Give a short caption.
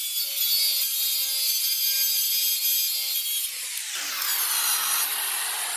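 Angle grinder grinding the steel edge of a tractor loader bucket, a whining motor over the scrape of the disc on metal.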